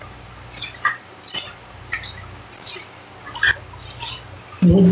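Close-miked eating and drinking sounds: chewing of crunchy toasted bread and sipping of coffee from a mug, heard as a scatter of small clicks and wet slurps. A short, louder, low throaty sound comes near the end.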